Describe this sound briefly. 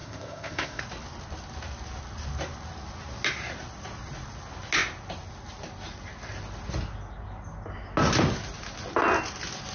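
A knife tapping on a cutting board as green olives are sliced, in scattered single taps.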